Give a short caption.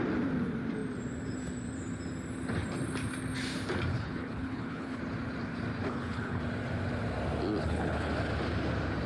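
Garbage truck working at the curb.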